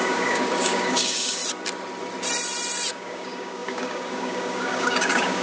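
Steady mechanical hum with a thin high whine, broken by two short hisses about a second and a half and just under two and a half seconds in.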